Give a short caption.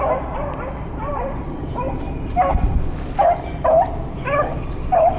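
Beagles baying in short, repeated calls while running a rabbit's trail.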